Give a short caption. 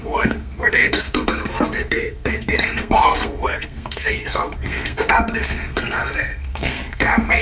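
A man whispering close to the microphone throughout, over a steady low hum.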